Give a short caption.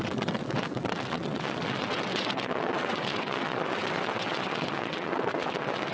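Wind buffeting the microphone in steady gusts, over the rush of water past the hull of a sailing catamaran moving fast through choppy sea.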